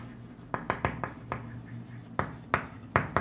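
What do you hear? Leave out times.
Chalk tapping and scraping on a chalkboard as words are handwritten.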